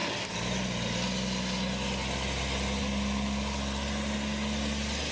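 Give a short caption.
Heavy cab-over semi-truck's diesel engine running steadily.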